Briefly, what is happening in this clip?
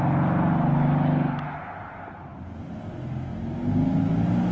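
Mercedes-Benz SL 500 (R231) twin-turbo V8 through a mariani stage-1 sport exhaust, revved again and again while driving, the note climbing and falling.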